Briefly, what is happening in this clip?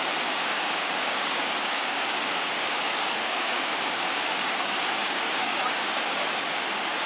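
Waterfall cascading down a sloping rock face: a steady, loud rush of falling water that does not change.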